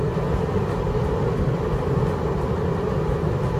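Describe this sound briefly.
Steady low road and engine noise of a car driving at speed, heard from inside the cabin.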